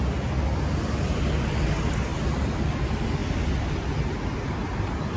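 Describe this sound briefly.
Road traffic: a steady hum of cars driving past.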